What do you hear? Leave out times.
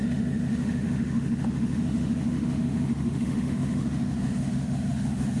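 A pickup truck's engine running steadily close by as it backs a boat trailer down a ramp.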